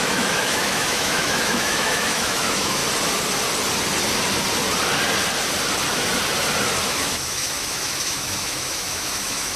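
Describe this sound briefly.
Heavy rain pouring down on paved ground, a steady dense hiss of falling and splashing water.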